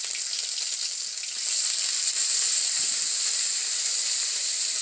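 Ginger-garlic paste frying in hot oil with panch phoron in a wok: a steady, loud sizzle.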